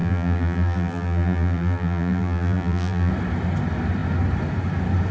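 Steady low rumble of a gas-fired glory hole, the reheating furnace for glassblowing, running at full heat, with one faint tick about three seconds in.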